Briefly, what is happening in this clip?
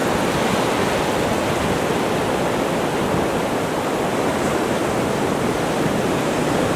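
Ocean surf breaking offshore and washing up over the wet sand, a steady rush of water.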